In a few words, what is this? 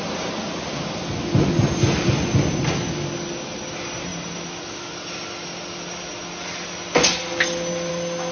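roll forming machine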